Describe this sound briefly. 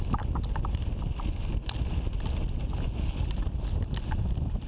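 Mountain bike riding down a dirt singletrack, heard from a bike-mounted GoPro: a continuous heavy rumble of wind and tyres on dirt, with frequent short rattling clicks as the bike jolts over the trail.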